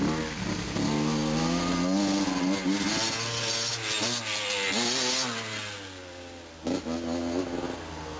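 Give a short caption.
Honda CR85R dirt bike's 85cc two-stroke single-cylinder engine revving and shifting as the bike is ridden around, its pitch climbing and dropping over and over.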